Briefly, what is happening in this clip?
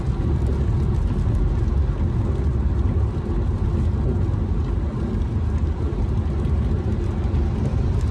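Steady low rumble of a car driving on a wet freeway, heard from inside the cabin: tyre and road noise with the engine underneath.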